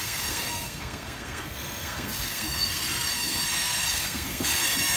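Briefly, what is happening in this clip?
Loaded coal hopper cars rolling through a curve, their steel wheels squealing against the rail in high, shifting tones over a steady low rumble.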